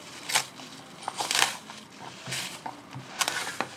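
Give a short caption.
Plastic cling wrap crinkling and rustling in short, irregular bursts as it is peeled off a balisong knife by hand.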